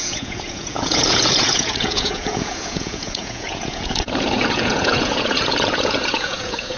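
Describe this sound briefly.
Scuba diver breathing through a regulator underwater.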